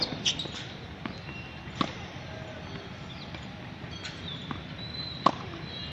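Tennis balls being struck by a racket and bouncing on a hard court: a few sharp pops, the loudest about five and a half seconds in.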